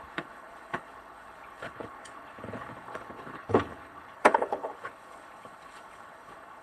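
Boots stepping and knocking on plywood sheets laid over snow, with a sharp metallic clank and rattle about two-thirds of the way through.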